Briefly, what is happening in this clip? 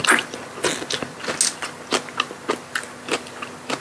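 Close-miked eating: a person chewing and crunching through spicy seafood papaya salad with crisp raw vegetables, in irregular crisp crunches and wet mouth clicks.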